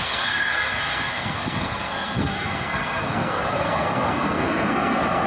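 Avro Vulcan XH558's four Rolls-Royce Olympus turbojets running at low power as the bomber taxis on the runway: a steady jet whine with several high whistling tones over a rushing noise.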